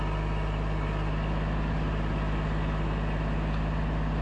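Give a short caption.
Kubota compact tractor's diesel engine running steadily at a constant speed.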